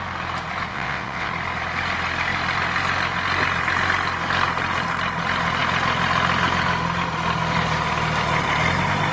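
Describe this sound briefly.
Mercedes-Benz Unimog's diesel engine running as the truck drives over rough off-road ground, growing louder as it approaches.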